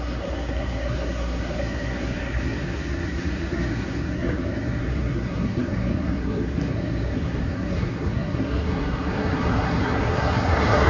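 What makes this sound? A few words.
freight train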